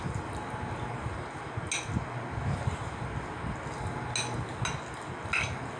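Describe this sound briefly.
Red plastic chopsticks clinking against a ceramic plate while stirring and mixing sauced noodles.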